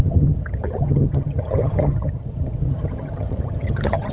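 Wind buffeting the microphone, a gusty low rumble that eases off in the second half, with a few brief higher crackles near the end.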